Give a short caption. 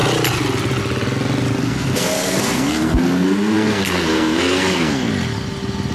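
Off-road dirt bike engines running and revving.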